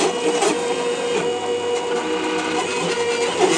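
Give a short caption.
Stepper motors of a home-built CNC router driving its axes through a toolpath: a whine of several pitched tones that step up and down as the axes change speed and direction, with some rattling that the builder puts down to frame screws not yet tightened and Loctited.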